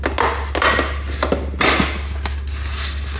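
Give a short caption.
Handling of a plastic toy case and paper card over a glass dish.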